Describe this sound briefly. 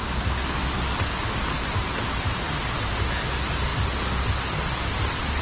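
Steady rush of river water and waterfall, an even noise with no pitch.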